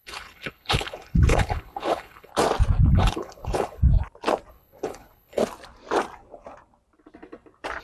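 Footsteps crunching on a gravel path, about two steps a second, loudest in the first few seconds and fading as the walker moves away.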